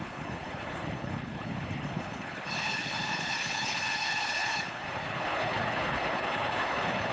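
2TE10Uk diesel locomotive at the head of a freight train gives one steady horn blast of about two seconds, some two and a half seconds in, over the noise of its engines and wheels, which grows louder as it approaches.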